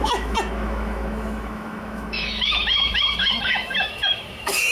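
Mimicking cactus toy playing back laughter in a sped-up, high-pitched voice: a quick run of chirpy laughs from about two seconds in. At the very start a person's own laughter fades out.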